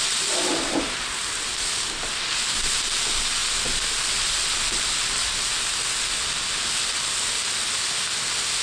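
Frozen bell peppers and onions sizzling steadily in canola oil on a hot Blackstone flat-top griddle, with a few faint clicks.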